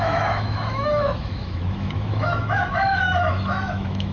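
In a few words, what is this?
rooster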